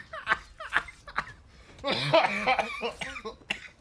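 A man in a helpless laughing fit: short, sharp, breathy bursts like coughs, and a longer voiced laugh about two seconds in.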